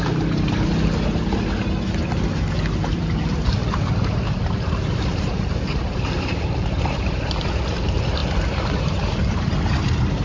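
Seaside ambience: a low, steady drone from a distant boat engine, with wind on the microphone and water lapping at the rocky shore.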